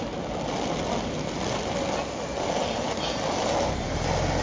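Loud, steady rumble of passing vehicles, with a deep engine hum building near the end.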